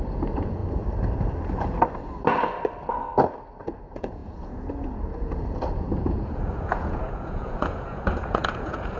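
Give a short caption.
Skateboard wheels rolling on concrete, with sharp tail pops, landing slaps and scraping on a metal flat bar as tricks are done.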